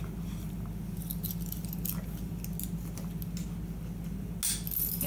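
Dog collar's metal hardware jingling and clicking as the collar is worked on around a dog's neck, with a sharp clink about four and a half seconds in followed by a few lighter jingles. A steady low hum runs underneath.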